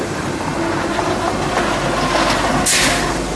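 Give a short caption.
Feed mill machinery running with a steady mechanical rumble and hum.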